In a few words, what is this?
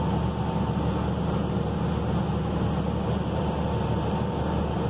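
bus engine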